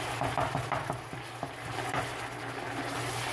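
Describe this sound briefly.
Walnut halwa mixture of milk, sugar and khoya sizzling steadily in the pan as it cooks down.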